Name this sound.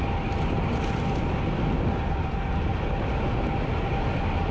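wind noise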